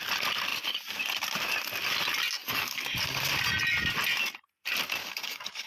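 Scrap metal and plastic junk clinking and rattling inside a woven plastic sack as it is shifted and handled, with the sack rustling; the clatter stops briefly about four and a half seconds in.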